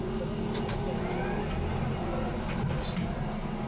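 BN GTL8 articulated tram running on its track: a steady low rumble with a faint motor whine that rises about one and a half seconds in, and a few sharp clicks.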